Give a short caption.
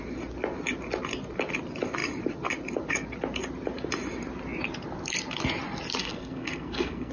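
A person biting into and chewing a sprinkle-covered frosted doughnut close to the microphone: faint, steady mouth clicks and chewing, with a few louder bites at intervals.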